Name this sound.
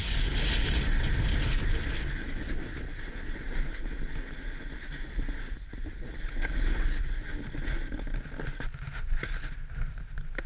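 wind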